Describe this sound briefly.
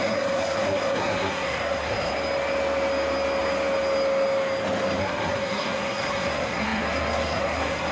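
Vax Platinum Power Max upright carpet washer running, a steady high motor whine.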